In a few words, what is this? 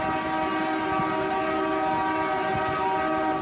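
train horn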